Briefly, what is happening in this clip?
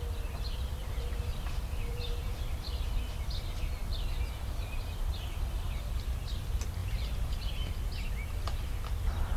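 A faint chorus of frogs calling at dusk, many short high peeps repeating.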